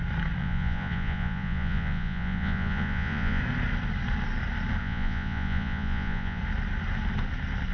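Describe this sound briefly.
Ski-Doo MXZ 600 snowmobile engine running steadily while riding a trail, its pitch rising briefly a few times as the throttle is eased on and off.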